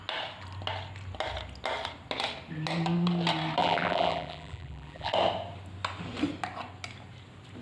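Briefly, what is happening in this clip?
A metal spoon scraping and knocking against a plastic mug and a glass blender jar as mashed avocado is scooped in: a string of irregular clicks, taps and scrapes.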